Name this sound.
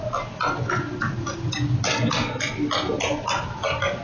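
juggling clubs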